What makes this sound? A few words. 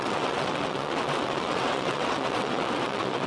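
rain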